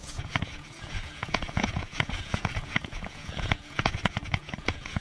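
Someone hurrying on foot through woods and brush: an irregular run of sharp cracks and thumps, about three or four a second, as twigs and branches snap underfoot and against the legs.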